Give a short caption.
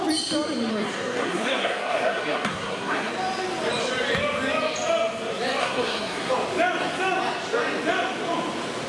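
A basketball bouncing on a hardwood gym floor during play, with players' and onlookers' voices, all echoing in a large gym.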